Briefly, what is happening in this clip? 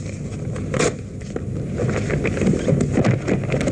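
Glossy photographs being handled and shuffled on a desk.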